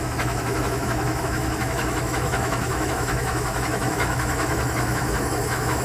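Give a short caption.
Handheld butane torch burning with a steady hiss as its flame is passed over a wet acrylic paint pour.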